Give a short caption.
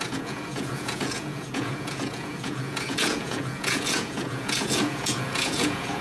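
HP DeskJet 2130 inkjet printer printing a colour page: a steady mechanical whirr of the print carriage and paper feed.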